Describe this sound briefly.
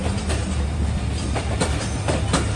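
Passenger express train running, heard from aboard.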